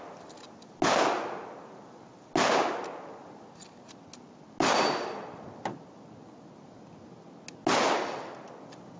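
Four gunshots, a second and a half to three seconds apart, each followed by a long echo that fades out, with a few faint clicks in between.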